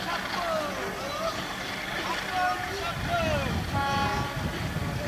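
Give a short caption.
Voices calling and chattering on a railway station platform over a steady background rumble.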